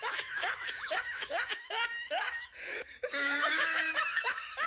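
Laughter in quick repeated bursts, about three a second, swelling into a denser stretch of laughing a little past the middle.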